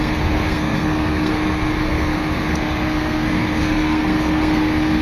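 Commuter train running, heard from inside the passenger car: a steady rumble of wheels and running gear with a constant low hum.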